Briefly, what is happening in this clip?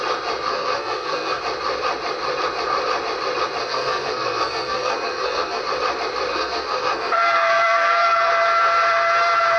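Tsunami2 steam sound decoder playing through a small speaker in a model rotary snowplow.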